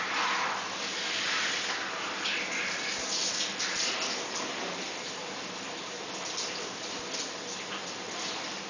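Water spraying from a handheld shower head, splashing over wet clothing and into the shower tray. The spray is louder and more uneven in the first half, then runs steadier.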